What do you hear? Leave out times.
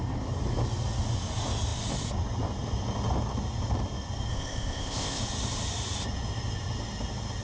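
A narrow-gauge steam train on the Ffestiniog Railway running with a steady low rumble.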